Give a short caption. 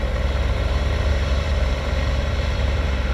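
Small aircraft engine and propeller running steadily in flight, heard close up with wind rush.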